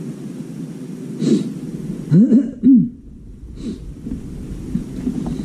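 A person coughing a few times in quick succession, close to the microphone, about halfway through, over a steady low background rumble.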